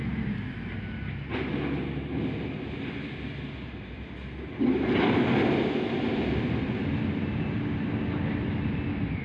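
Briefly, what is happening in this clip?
Kalmar reach stacker's diesel engine running and revving up and down while it handles a tank container on a freight wagon.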